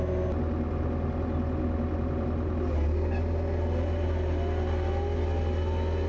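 Bobcat E55 mini excavator's diesel engine running under load with a steady low drone, while the hydraulic motor of a 42-inch Blue Diamond rotary brush cutter spins its blades. The auxiliary hydraulics are running to charge the lines and cutter motor with fluid. In the second half a faint whine rises slowly in pitch.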